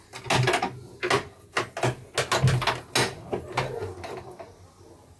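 Irregular sharp clicks and knocks of a screwdriver being handled and set to the screws on the casing of a portable embroidery machine.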